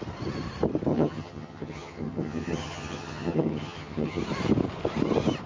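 Kyosho Ultima 2WD electric RC buggy's motor whining, its pitch rising and falling as the throttle is worked through the turns, with gusts of wind on the microphone underneath.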